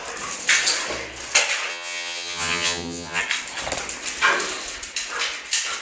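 Siberian huskies making play sounds: a run of short, irregular huffs and grumbles, with a brief higher whine near the end.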